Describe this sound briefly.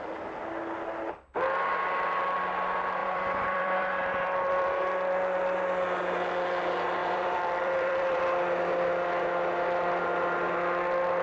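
Electric immersion blender running in a stainless steel bowl, puréeing potato and wild garlic soup: a steady motor whine.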